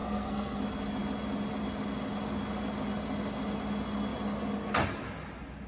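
Mecca Turn 460x1000 lathe's geared headstock and spindle running steadily at 550 rpm with an even hum. About four and a half seconds in there is one sharp clunk, and the running sound drops away as the spindle is stopped to change to a higher speed.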